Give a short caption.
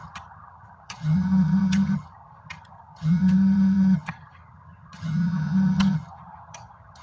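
A low electric buzz pulsing on and off at an even pace.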